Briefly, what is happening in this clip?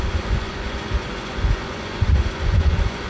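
Irregular low thumps and rumble of handling noise on the streaming microphone, over a steady low hum.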